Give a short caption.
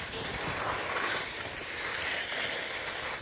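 Wind on the microphone: a steady rushing noise.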